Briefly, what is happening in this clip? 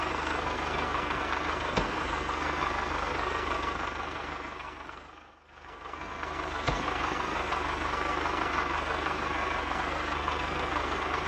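Diesel tractor engine running steadily, an engine sound laid over the toy tractor's driving.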